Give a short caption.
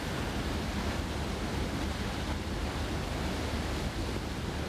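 Loud, steady rushing of the churning wake thrown up at the stern of the fast passenger ferry Mørejarl under way at speed, with a steady low engine hum underneath and wind buffeting the microphone.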